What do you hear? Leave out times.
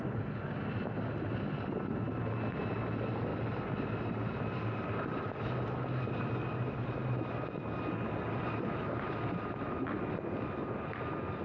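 Distant fireworks and firecrackers: a steady noisy din, broken by many scattered sharp cracks and pops, with a few held whistling tones.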